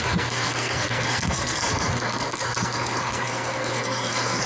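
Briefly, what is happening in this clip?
Garden hose spraying water under pressure from a half-horsepower electric surface pump.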